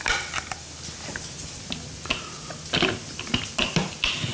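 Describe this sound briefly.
Scattered light clicks and knocks of a plastic lid being fitted onto a blender jar, with handling noise in between.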